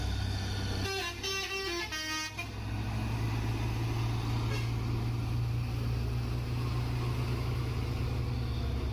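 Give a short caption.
Heavy diesel trucks pulling up a hill close by, their engines droning low and steady under load.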